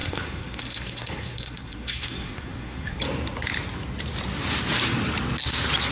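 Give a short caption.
Metal handcuffs clicking and jangling as they are handled and closed around wrists.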